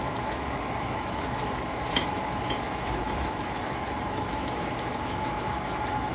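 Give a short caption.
KitchenAid tilt-head stand mixer running steadily, its beater turning through creamed butter, sugar and egg batter in the steel bowl: a constant motor hum with a steady whine. A light knock or two sounds over it.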